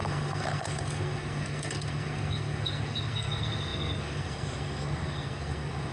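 Canoe paddling: a few sharp clicks and knocks of the paddle against the canoe in the first two seconds, over a steady low hum.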